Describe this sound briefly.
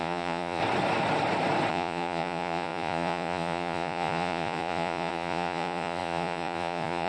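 Heavy diesel truck engine idling steadily at close range.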